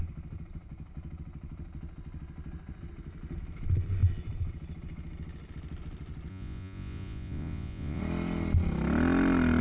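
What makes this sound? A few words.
dirt bike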